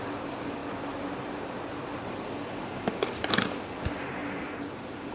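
An instant yeast sachet being handled and cut open: a short cluster of crinkles and snips about three seconds in and a single click just after, over a steady low hum.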